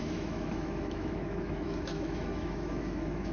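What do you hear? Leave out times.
Cabin noise inside a Siemens-Duewag U2 light-rail car under way: a steady low rumble of wheels on rail and running gear.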